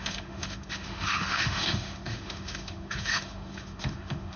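A spoon stirring and scraping thick oatmeal in a bowl, with small clicks of the spoon against the bowl. Under it is a faint steady hum.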